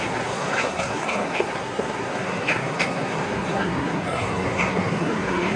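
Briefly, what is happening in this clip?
Motor cruiser's engine humming steadily under wind and water noise.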